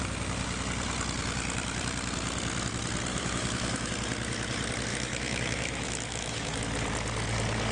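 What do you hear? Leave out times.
The twin six-cylinder inline de Havilland Gipsy engines of a Dragon Rapide biplane running on the ground, with a loud, steady engine and propeller drone.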